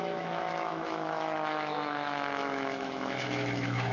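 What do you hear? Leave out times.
Panzl 330 aerobatic plane's piston engine and propeller at high power.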